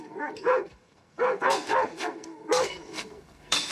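A dog barking repeatedly in short, separate barks, with a brief pause about a second in.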